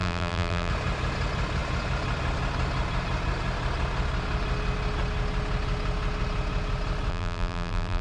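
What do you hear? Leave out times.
Scania DC07 seven-litre six-cylinder diesel in a bus, idling steadily with a fast, even low pulse and a steady hum above it.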